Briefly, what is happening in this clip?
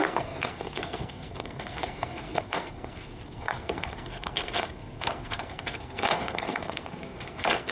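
Hands unpacking a cardboard accessory box and handling a plastic phone case: irregular sharp clicks and taps with rustling of card and plastic.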